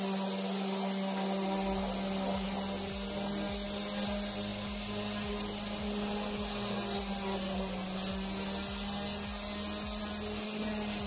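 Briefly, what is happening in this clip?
Corded electric random orbital sander running steadily with a constant motor hum as its pad sands a painted wooden stool seat.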